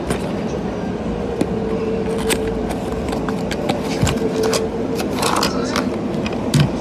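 A cardboard model-bus box being handled and a die-cast model bus being set on a table: scattered clicks, taps and cardboard rubbing, with a sharper knock near the end, over a faint steady hum.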